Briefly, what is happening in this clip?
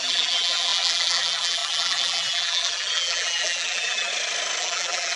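Budget Harbor Freight sliding miter saw fitted with a diamond blade, running and grinding a scoring cut into a ceramic tile under a trickle of water: a loud, steady high whine with grinding.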